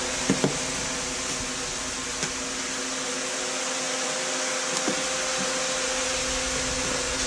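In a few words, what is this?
fan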